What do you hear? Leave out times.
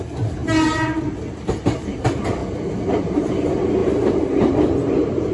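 In-car running sound of a Hankyu 8300 series car carrying a Toyo Denki hybrid SiC VVVF test inverter with random modulation.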